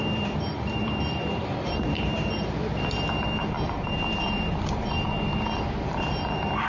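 A surgical patient monitor beeping, a short high tone repeating about once a second. Near the end comes a louder burst with a whistle in it as the surgical suction draws fluid out of the abdomen.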